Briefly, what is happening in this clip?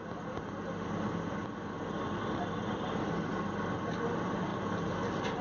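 Milk can washing machine running steadily, its motor driving a rotary brush scrubbing the inside of steel milk cans, with a few sharp metal knocks as the cans are handled.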